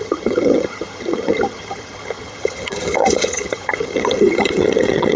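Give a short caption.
Muffled underwater sloshing and gurgling around a submerged camera as a snorkeler moves.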